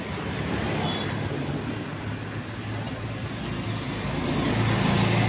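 A motor vehicle's engine running close by amid road traffic noise, a steady low hum that grows louder toward the end.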